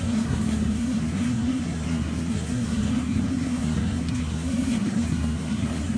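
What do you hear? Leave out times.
ODB LCT650 truck-loader leaf vacuum running steadily, its engine and fan giving a constant hum as leaves are raked into the suction hose.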